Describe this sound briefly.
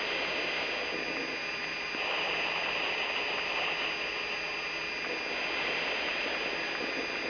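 Steady hiss and electrical hum of an open radio or intercom channel, with two faint, high, steady whining tones running through it and the noise swelling slightly a few times.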